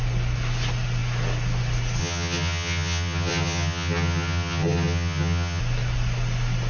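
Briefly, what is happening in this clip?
A steady low hum.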